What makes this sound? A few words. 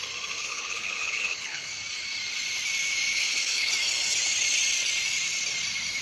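RC car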